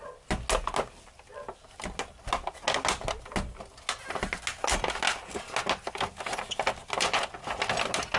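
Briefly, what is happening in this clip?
Clear plastic cover sheet being worked loose and pulled out from inside an opened inverter: a long run of sharp clicks and crackles.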